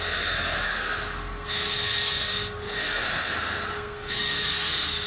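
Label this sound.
breathing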